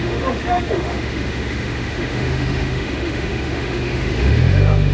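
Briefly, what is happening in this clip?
A vehicle engine idling steadily under indistinct voices of people talking nearby.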